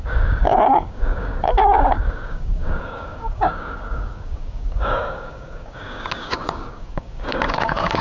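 A person panting hard, breathy gasps about once a second that grow weaker after about three seconds. Near the end comes a quick run of sharp clicks and rustles.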